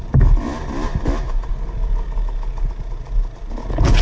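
KTM 300 XC-W two-stroke dirt-bike engine running at low revs, with a few quick throttle blips in the first second and a half and a low clunk just before them.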